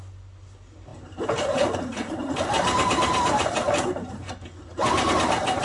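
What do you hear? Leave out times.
Pfaff expression 3.5 computerized sewing machine stitching in three short runs with brief pauses between them; in each run the motor whine climbs as it speeds up and drops as it slows, while it topstitches 2 mm from the fabric's edge.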